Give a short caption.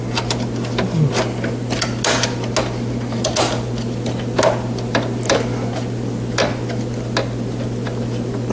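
Irregular small clicks and ticks of a screwdriver and screws working against the steel top panel of a PC case as a 140 mm fan is screwed in, over a steady low hum.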